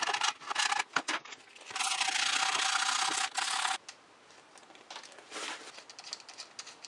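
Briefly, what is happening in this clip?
Hand scrubbing of a toaster's sheet-metal housing.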